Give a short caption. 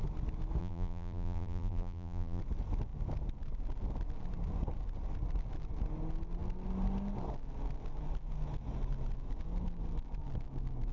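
Mercedes-Benz CLA45 AMG's turbocharged 2.0-litre four-cylinder heard from inside the cabin, accelerating hard and easing off again and again, its note rising and falling, over a steady low road rumble.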